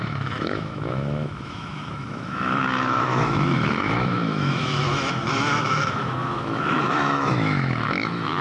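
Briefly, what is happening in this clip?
Motocross dirt bike engines revving hard as the bikes race past over a jump, the pitch climbing and dropping again and again with the throttle and gear changes, several bikes overlapping at once.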